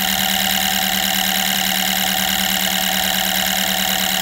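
OMC-5 eight-pulse revolving armature engine, a small Froment-style electromagnetic model engine, running with a steady, even hum.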